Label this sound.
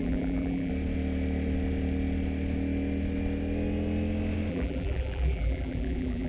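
motorcycle engine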